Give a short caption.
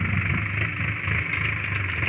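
Sonalika DI-750 tractor's diesel engine running steadily under load while pulling a three-bottom plough through dry soil.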